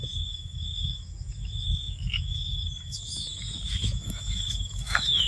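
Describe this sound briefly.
Insects trilling steadily at a high pitch, with a faster, fainter trill above it, over a constant low rumble and scattered small clicks and rustles.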